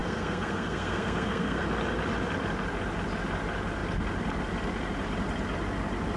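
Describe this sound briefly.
A vehicle engine idling steadily as a low hum.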